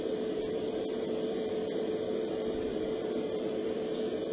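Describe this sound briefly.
Spray booth extractor fan running steadily: an even airy rush with a constant mid-pitched hum.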